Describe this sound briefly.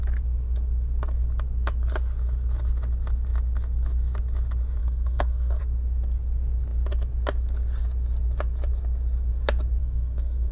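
Scattered light clicks and taps of a Phillips screwdriver and small screws being worked out of a laptop's bottom cover, at irregular intervals over a steady low hum.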